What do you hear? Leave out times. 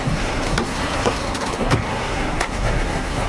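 Strong wind and sea rushing over a sailing catamaran's cockpit, with a handful of sharp clicks from the winch as the crew reefs the sail.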